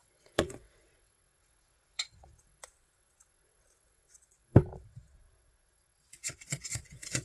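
Light clicks and clinks from a glass tumbler and small metal funnel being handled, with one heavier knock about four and a half seconds in. Near the end comes a quick rattle of chunky glitter pouring into the funnel.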